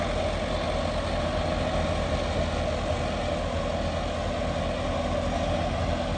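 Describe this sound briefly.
Massey Ferguson 385 tractor's four-cylinder diesel engine running steadily under load as it powers a wheat thresher.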